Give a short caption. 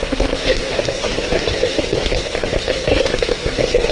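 Rain pattering on a surface, a steady hiss dotted with many small drop ticks.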